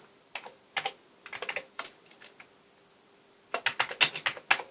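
Typing on a computer keyboard to enter a shell command: a few scattered keystrokes, then a quick run of keystrokes near the end.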